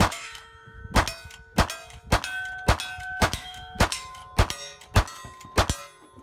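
Rapid gunfire from a long gun at steel targets: about ten shots, mostly around half a second apart, each followed by the ring of the struck steel plate.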